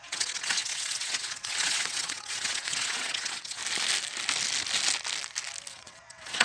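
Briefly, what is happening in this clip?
Thin clear plastic bag crinkling and crackling as it is handled and pulled off a packaged USB cable's plastic tray.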